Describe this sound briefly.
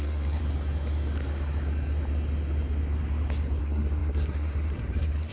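Steady low rumble of wind buffeting the phone's microphone, with a few faint clicks.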